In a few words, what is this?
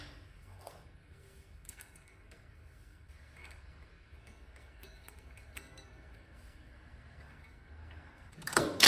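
air tool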